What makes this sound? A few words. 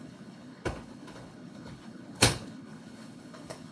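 blender jar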